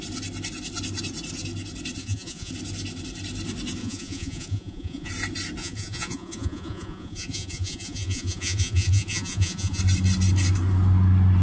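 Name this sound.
sanding sponge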